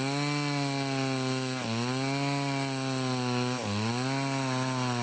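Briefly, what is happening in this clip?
Two-stroke chainsaw running at full throttle, ripping lengthwise through a large log.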